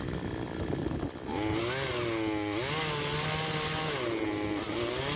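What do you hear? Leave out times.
Troy-Bilt TB4218 42cc two-stroke chainsaw cutting into an oak stump at high revs, its engine note dipping and recovering again and again as the chain bogs under load.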